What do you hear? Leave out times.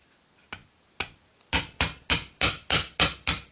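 Claw hammer tapping a sheet-metal panel over the edge of a small bench anvil, bending its tabs 90 degrees.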